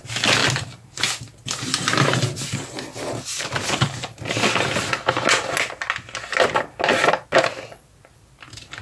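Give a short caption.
Origami paper rustling and crackling as it is folded and creased by hand, in irregular strokes with a couple of brief pauses: repeated pleat folds dividing the sheet into sixteenths.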